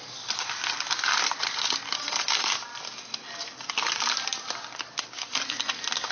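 Plastic mailing bag crinkling and tearing as it is pulled open by hand, a run of crackles that is loudest over the first few seconds and flares again about four seconds in.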